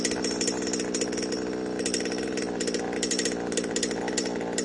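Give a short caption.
Small gasoline two-stroke engine of a large-scale RC dragster idling steadily.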